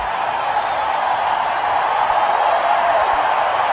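A steady, even background hiss with no voice or other distinct sound.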